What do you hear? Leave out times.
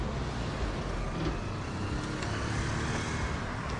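Road traffic noise: a steady low rumble.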